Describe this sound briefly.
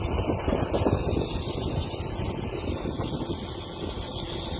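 Excavator's diesel engine running steadily, with a hiss on top.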